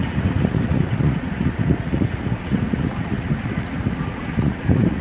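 Wind buffeting the phone's microphone: a loud, uneven low rumble.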